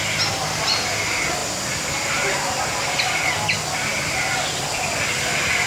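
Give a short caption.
A few short, high animal chirps scattered over quiet outdoor background noise.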